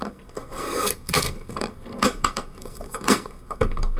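Scraping and rubbing along the side of an aluminium card briefcase as a small tool is worked along its seam, with a few sharp clicks and knocks of the metal case being handled, the loudest about three seconds in.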